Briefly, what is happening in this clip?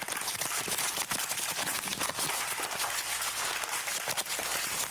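Recyclable packaging being crumpled and crinkled by hand, a dense continuous crackle.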